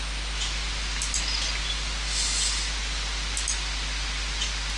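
A few computer mouse clicks, short and light, over a steady low electrical hum and microphone hiss.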